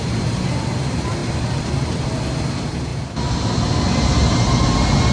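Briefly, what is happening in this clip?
Steady rushing background noise of an indoor glasshouse, like ventilation or air handling.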